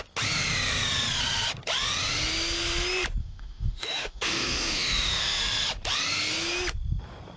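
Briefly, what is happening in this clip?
Hammer drill boring through a wooden fence post in about six bursts, its motor slowing under load and speeding up again with each trigger pull.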